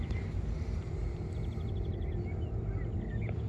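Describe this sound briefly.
Outdoor ambience: small birds chirping and trilling several times over a steady low rumble, with scattered clicks and crunches of footsteps on gravel.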